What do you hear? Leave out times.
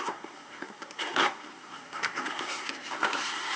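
A small cardboard brake-pad box handled and opened by hand: the carton is turned.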